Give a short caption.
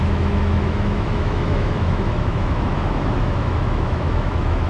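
Kumamoto city tram close by at the stop, its onboard equipment giving a continuous low rumble and hum with a faint steady tone that neither rises nor falls.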